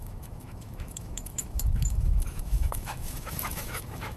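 A dog panting close by amid rustling grass, with scattered sharp clicks and a low rumble about two seconds in.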